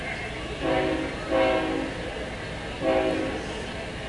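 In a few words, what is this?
train horn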